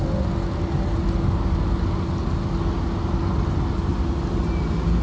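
Ferrari 458 Italia's V8 engine running at steady revs as the car rolls slowly, heard from a distance, with one steady note over a low rumble.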